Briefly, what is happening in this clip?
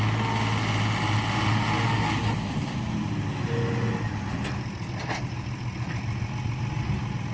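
Diesel engines of a Zetor 12245 and a John Deere 6140R tractor running under heavy load, revving up and dropping back several times as they strain to pull the mired John Deere and its loaded trailers out of the mud.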